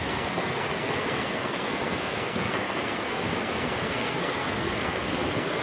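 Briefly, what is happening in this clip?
Steady rush of water pouring from a row of inlet spouts into concrete trout-farm raceways.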